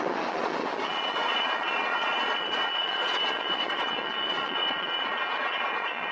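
Railroad crossing warning bell starting up about half a second in and ringing in rapid, even strokes as the crossing signals activate for an approaching train, over steady traffic noise.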